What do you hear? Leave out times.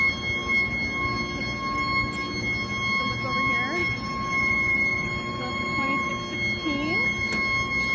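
Induction melting furnace running: a steady high-pitched hum with overtones above a constant rushing shop noise.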